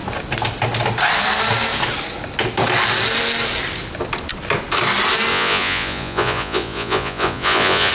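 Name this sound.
electric screwdriver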